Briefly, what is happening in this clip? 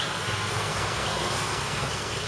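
Steady road traffic noise: a low continuous hum with a hiss of passing vehicles over it.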